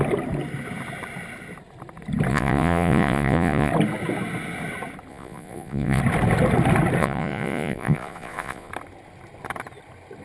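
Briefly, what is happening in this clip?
Scuba diver's exhaled bubbles heard underwater.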